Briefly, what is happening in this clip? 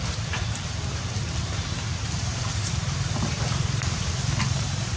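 Outdoor background noise: a steady low rumble and hiss, with a few faint scattered clicks.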